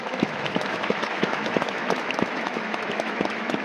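Stadium crowd applauding: many hands clapping at once in a dense, steady patter.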